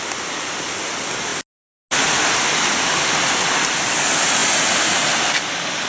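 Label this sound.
waterfall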